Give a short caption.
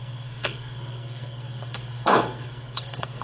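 A blue 85 Shore A polyurethane (Qualthane-tread) caster wheel bouncing on a hard stone floor.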